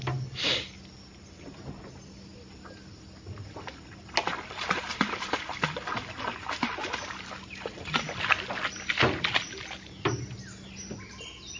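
A fishing pole's tip beaten against the river surface, making a run of splashes and slaps that attract piranhas. A bird calls over and over near the end.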